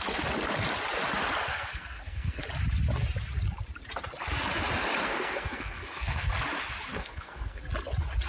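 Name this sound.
sea waves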